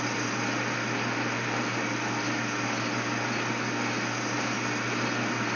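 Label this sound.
metal lathe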